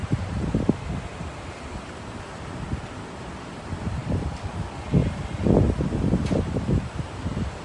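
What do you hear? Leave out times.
Wind buffeting the microphone: uneven low rumbling gusts, with an occasional faint click.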